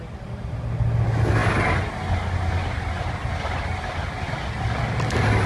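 Class 165 Turbo diesel multiple unit's underfloor diesel engines running while it stands at the platform, a steady low throb that swells louder with a hiss about one and a half seconds in and again near the end.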